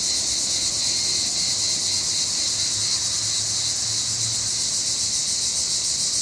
Cicadas, crow, other bird and rare traffic.
Recorded in Mirada Del Mar Hotel with Zoom H2n 2ch surround mode